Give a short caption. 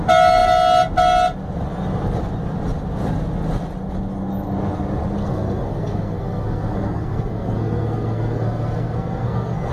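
Steady engine and road drone of a bus on the move.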